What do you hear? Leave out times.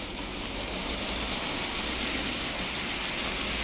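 00 gauge model Class 26 diesel locomotive and goods wagons running along the track: a steady rattling hiss of small wheels on rail, growing louder as the train passes close.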